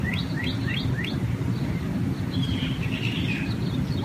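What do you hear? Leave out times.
Birds chirping.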